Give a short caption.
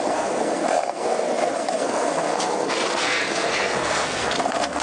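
Skateboard wheels rolling over street pavement: a steady, loud rolling rumble with a few sharp knocks along the way.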